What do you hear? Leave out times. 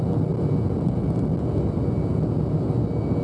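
Cabin noise of an Embraer E190 taxiing at low power: its two CF34 turbofan engines running steadily, a dense even rumble with a faint steady hum through it, not changing in loudness.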